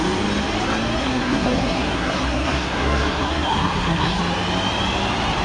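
Class 323 electric multiple unit running slowly into a platform. Its traction equipment gives a whine of several tones that slowly rise in pitch, over a steady low hum.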